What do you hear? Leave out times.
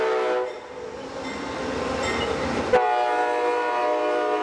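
Amtrak GE Genesis P42DC diesel locomotive blowing its chord air horn in a series of long and short blasts as it approaches, sounding for the grade crossings.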